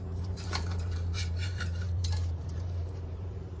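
Light clinks and rustling as a hanging wood-slab orchid mount with moss is handled, over a steady low hum.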